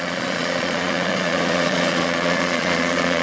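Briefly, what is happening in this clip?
A tractor pulling a dump trailer engine running at a distance.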